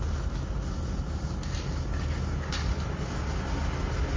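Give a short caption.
Steady low rumble of a vehicle workshop.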